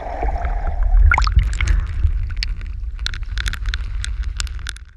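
Water sloshing and splashing around a camera at the waterline as a bear plunges and wades after fish: a steady low rumble, a brief squeak about one and a half seconds in, then scattered sharp ticks of splashes and drips, fading out at the end.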